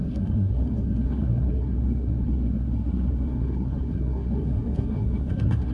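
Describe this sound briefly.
Crawler excavator's diesel engine running steadily with a constant hum, heard from inside the cab.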